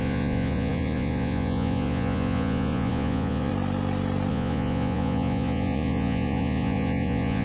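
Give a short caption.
New Holland 3630 tractor's three-cylinder diesel engine running steadily under load, pulling a land leveller through tilled soil.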